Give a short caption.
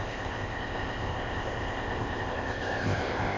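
FiatAllis FA 200 crawler tractor's diesel engine running steadily under load as it pulls a disc harrow through stubble soil.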